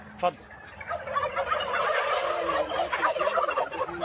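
A flock of white domestic turkey toms gobbling together, a loud, dense chorus of overlapping gobbles that breaks out about a second in and keeps going.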